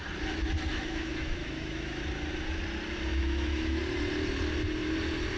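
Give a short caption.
Go-kart motor heard from on board.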